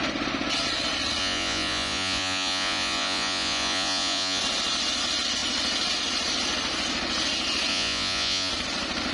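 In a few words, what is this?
circular sawmill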